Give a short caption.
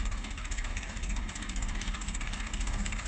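1954 Ferguson TEF20 tractor's four-cylinder diesel engine running steadily at idle.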